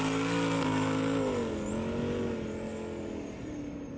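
The 11.7-litre twin-turbo big-block V8 of a jet boat running hard across the water. Its note holds steady at first, then dips lower and fades as the boat pulls away.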